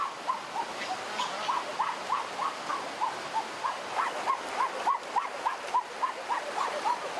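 White domestic geese honking over and over, about three short calls a second, as they are carried across a rushing stream, with one long call near the end that rises and then falls in pitch.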